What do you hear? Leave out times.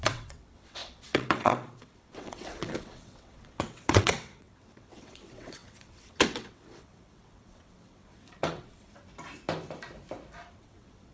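A series of irregular knocks and clatters of hard objects, about a dozen spread unevenly, some in quick pairs.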